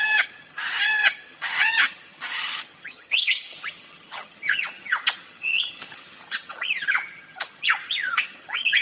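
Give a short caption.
Bird-of-paradise calls from a lure recording: repeated downward-sweeping whistled notes.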